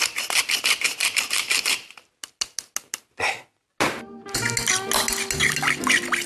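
Wooden pepper mill grinding pepper, a fast run of crunching clicks for about two seconds, then a few separate clicks. About four seconds in, a metal spoon stirs and clinks against a ceramic bowl of oil-and-vinegar dressing.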